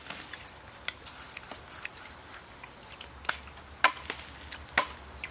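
Cleaver chopping through a roasted crocodile laid on banana leaves: faint ticks at first, then sharp strikes about twice a second from a little past halfway.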